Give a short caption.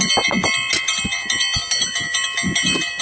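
Kitchen handling sounds: diced beetroot dropped into a glass bowl, the bowl shifted on the table and a knife and beet set on a cutting board, giving light knocks and taps.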